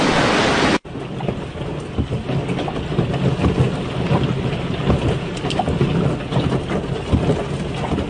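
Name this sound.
storm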